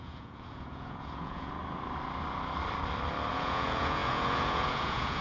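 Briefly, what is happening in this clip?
2007 Yamaha Royal Star Tour Deluxe motorcycle under way: its V4 engine runs beneath a steady rush of wind and road noise.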